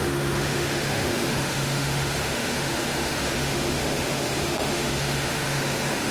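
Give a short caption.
Steady low hum and hiss of room noise.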